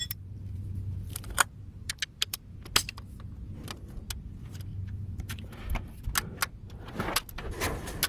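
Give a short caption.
Hand tools clicking and clinking against metal as a torque wrench and a cut-down adjustable wrench are worked on a pickup's rear shock absorber upper mounting nut.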